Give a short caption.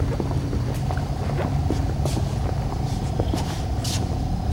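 Steady low hum of a large hangar's room tone, with scattered faint ticks and a soft shuffle of movement.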